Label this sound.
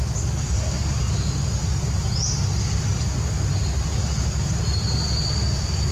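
insects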